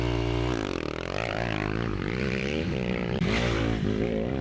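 Motocross bike engine running, steady at first, then revving up and down again and again under hard throttle.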